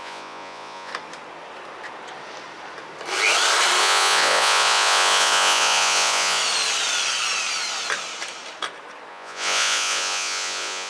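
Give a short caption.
Hand-held power drill boring into an aluminium frame profile in four runs.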